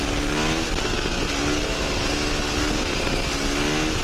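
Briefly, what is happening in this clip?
Dirt bike engine on the open throttle, its pitch climbing and dropping again over and over as the rider works the throttle and gears at highway speed, with heavy wind noise on the microphone.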